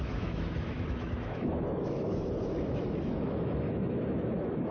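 Continuous rumbling roar of 30 mm cannon rounds striking and exploding around a target tank. About one and a half seconds in it turns deeper and a little louder.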